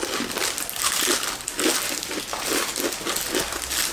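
Several people chewing Paqui One Chip Challenge tortilla chips, which the eaters call very dry: faint, irregular crunching, with crinkling from the plastic gloves holding the chips.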